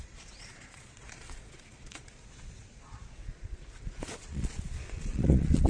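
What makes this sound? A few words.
bird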